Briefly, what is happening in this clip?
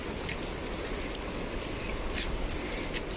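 A steady rush of flowing water in the background, with a few short, sharp clicks and scuffs from footsteps on a stone trail.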